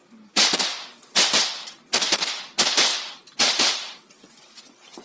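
A .22 rimfire mini rifle firing a string of shots in five sharp cracks about three-quarters of a second apart, each ringing on in the echo of an indoor range. Just before the first shot, the shot timer's start beep ends.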